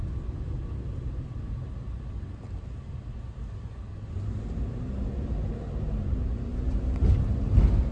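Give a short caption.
Steady engine and road rumble heard inside the cabin of a moving shuttle van.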